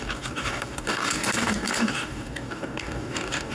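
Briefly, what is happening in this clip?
Handling of a cardboard box of Prismacolor Premier colored pencils.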